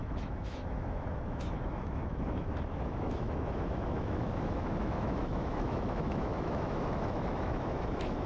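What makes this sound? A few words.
car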